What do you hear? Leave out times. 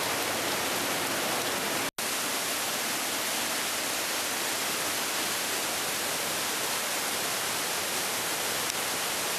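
Alpine mountain torrent and waterfalls rushing through a narrow rock gorge: a steady, loud hiss of white water.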